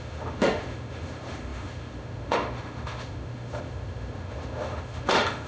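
Three sharp snaps, about two seconds apart, as a small package is handled and pried at while it refuses to open, over a faint low hum.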